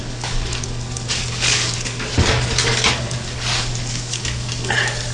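Cubed butternut squash, just pulled hot from a 400°F oven on a parchment-lined baking sheet, crackling and sizzling, with one knock of the pan about two and a half seconds in, over a steady low hum.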